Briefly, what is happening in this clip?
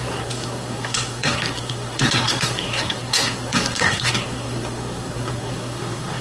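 A person eating.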